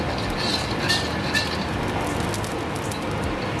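Gas stove burner running on high heat under a wok with a ladle of oil heating in it: a steady rushing noise, with a few faint ticks.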